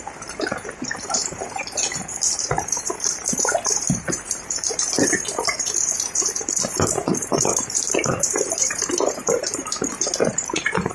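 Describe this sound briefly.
Rain falling, with a dense, irregular run of close drops ticking.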